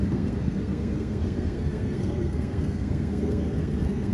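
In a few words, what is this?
capybara chewing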